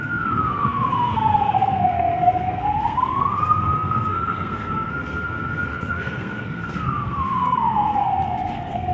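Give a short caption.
A siren wailing slowly.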